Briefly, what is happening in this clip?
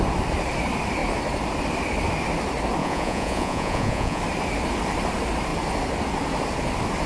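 Vande Bharat Express electric trainset passing at about 130 km/h. Its horn gives a short blast.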